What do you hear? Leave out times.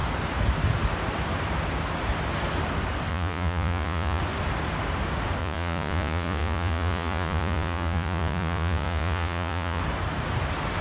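Steady wind rumbling on the microphone, with a faint low hum underneath.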